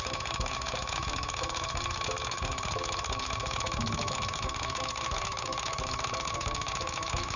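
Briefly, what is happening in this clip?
Miniature model diesel water pumps running steadily: an even, fast buzzing whir with a constant high whine that holds without change.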